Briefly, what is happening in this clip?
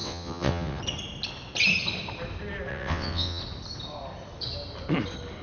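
Basketball being dribbled and passed on a hardwood gym floor, with repeated knocks of the ball and short high squeaks of sneakers as players cut and stop, echoing in the large gym.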